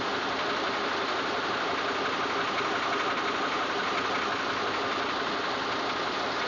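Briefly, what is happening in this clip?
Heavy diesel farm machinery running steadily.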